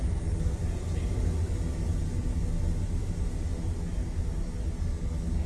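A loud, steady, deep rumble with a hiss over it, a disaster-style rumble effect for stars falling to the Earth.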